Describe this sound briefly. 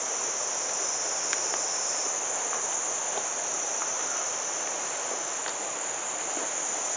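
Insects in a forest singing in a steady, high-pitched chorus that does not let up, with a few faint ticks scattered through it.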